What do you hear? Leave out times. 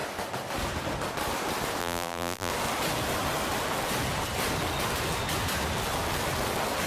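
Dense, continuous crackle of rapid firecracker and fireworks bangs over crowd noise at a Cuban street festival (parranda).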